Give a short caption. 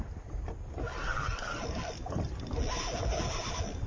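Penn spinning reel being cranked against a hooked fish, with water noise around a small boat.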